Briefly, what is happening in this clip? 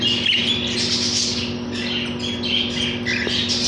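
Budgerigars chattering with quick squawks and chirps, over a steady low hum.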